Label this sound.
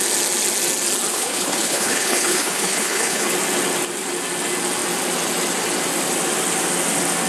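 gearbox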